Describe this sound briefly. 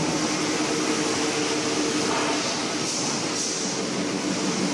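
Steel drum factory machinery running: a loud, steady mechanical din that changes abruptly several times.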